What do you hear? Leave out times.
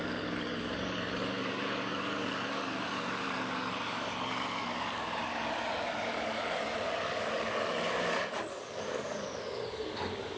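Mack semi truck's diesel engine under full load pulling a sled, its turbocharger whistling high and steady over the engine.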